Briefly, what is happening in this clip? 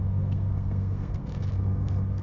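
Kittens scrabbling and pouncing after a feather wand toy on concrete, rope and netting: scattered light scrapes, taps and rustles.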